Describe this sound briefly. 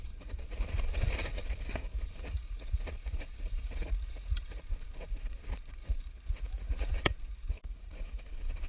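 Mountain bike riding down a dirt trail, heard from a camera on the rider: a heavy low rumble of wind buffeting the microphone, with tyre and frame noise and sharp knocks and rattles as the bike goes over bumps.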